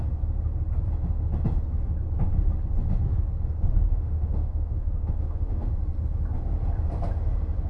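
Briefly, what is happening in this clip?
KiHa 48 diesel railcar running along the line, heard on board: a steady low diesel engine drone with occasional clicks from the rail joints.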